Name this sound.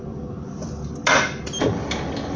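lathe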